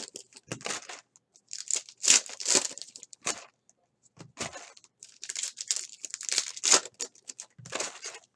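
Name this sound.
card pack wrapper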